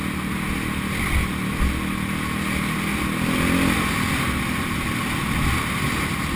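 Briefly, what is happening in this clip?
Pit bike engine running steadily as the bike rides along a dirt track.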